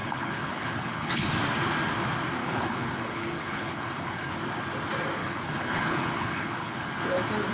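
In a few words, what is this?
room tone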